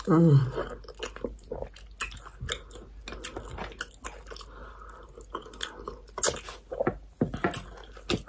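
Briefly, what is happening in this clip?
Close-miked chewing of soft pounded yam and spinach sauce eaten by hand: wet smacking and many small sharp mouth clicks.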